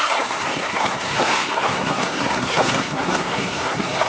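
Legs in chest waders wading through shallow water, splashing and sloshing with each stride.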